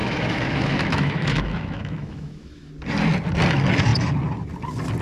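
Toy truck pushed by hand across a plastic tabletop, its wheels rolling with a rough, scraping rumble in two runs, the second starting about three seconds in.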